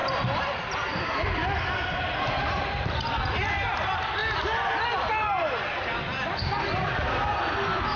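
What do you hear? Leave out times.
Dodgeballs being thrown and bouncing on a hardwood gym floor during play, with many short squeaks of sneakers on the court and players shouting, all echoing in a large gym.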